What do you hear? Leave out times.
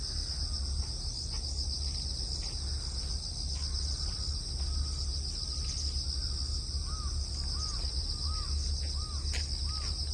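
Outdoor dawn ambience: a steady high-pitched insect chorus over a low rumble, with birds calling now and then.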